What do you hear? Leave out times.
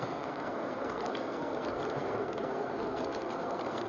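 O gauge model freight train of 60 ft box cars rolling along three-rail track: a steady rumble and clatter of wheels on the rails.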